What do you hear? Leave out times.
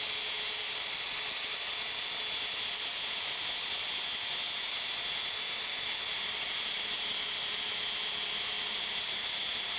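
Hand-held electric drill running in reverse, its bit boring into a broken bolt in a washing-machine gearbox shaft to make a pilot hole for a bolt extractor.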